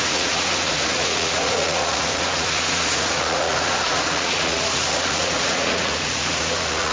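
Industrial vacuum system running: a steady, loud rush of air through the large suction hose over an even low drone.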